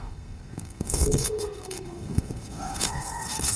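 Metal spoon mixing a thick chicken and mayonnaise filling in a glass bowl: soft scraping and stirring, with a sharp clink against the glass about three seconds in.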